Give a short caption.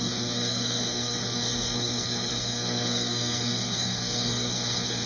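TIG welding arc on copper from a Miller Syncrowave 250DX at about 154 amps with pure argon shielding.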